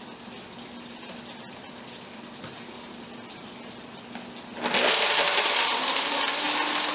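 A second blender whipping egg whites hums steadily and low; about four and a half seconds in, a Waring 3.5-horsepower variable-speed commercial blender starts suddenly and loud, grinding solid chocolate chunks to powder, its pitch rising slightly as it runs.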